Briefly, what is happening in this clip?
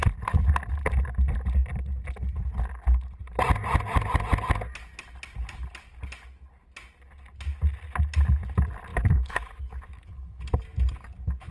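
Handling noise from a camera mounted on an airsoft rifle: irregular knocks, clicks and rumble as the gun is carried and moved, with footsteps over broken roof tiles and rubble.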